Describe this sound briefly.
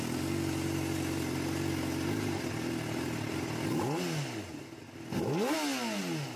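Kawasaki ZX-14R inline-four sportbike engine idling, with a few quick rev blips.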